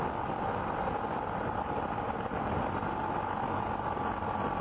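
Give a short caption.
Motorcycle riding up a mountain pass, heard from on board: the engine runs steadily under way, buried in loud wind rush.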